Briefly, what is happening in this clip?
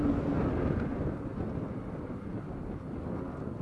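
BMW E36 engine revving hard as the car launches and accelerates on a dirt rallycross course, heard from inside the cabin.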